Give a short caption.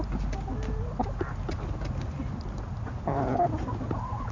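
Backyard hens clucking softly.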